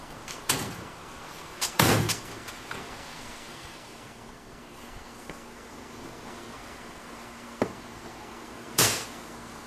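Four sharp knocks, the loudest about two seconds in, over a steady machine hum.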